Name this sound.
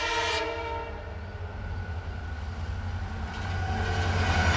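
diesel train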